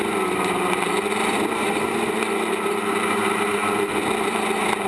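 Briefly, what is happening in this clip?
A tricopter's electric motors and propellers making a steady whine, heard from the camera on board the craft. Their pitch wavers up and down several times as the craft flies.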